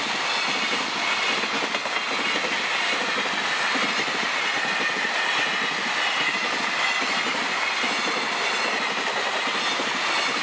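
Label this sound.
freight train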